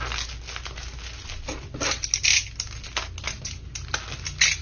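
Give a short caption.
Bubble wrap and thin plastic packaging crinkling and rustling in the hands as it is peeled off a strip of small plastic pots, with a few louder crackles.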